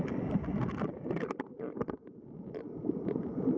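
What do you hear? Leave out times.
Steady, muffled underwater rushing and gurgling of pool water around a submerged camera.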